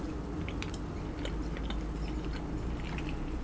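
Close-miked chewing of hard-boiled egg, with many small, irregular wet mouth clicks.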